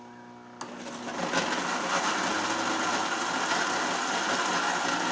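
Electric blender motor starting with a steady whine, then about half a second in growing louder and rougher as the blades break up ice cubes in milk, cold coffee and cocoa, and running on at full blend.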